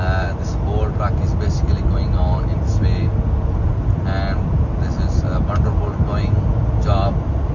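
Steady low rumble of road and engine noise from driving at highway speed alongside heavy trucks, with short snatches of an indistinct voice over it.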